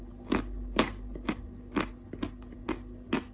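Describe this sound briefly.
Close-miked chewing and crunching of a mouthful of chalk block.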